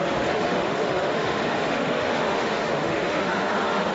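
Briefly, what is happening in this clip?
Ambient noise of a large sports hall during a judo contest: indistinct background voices.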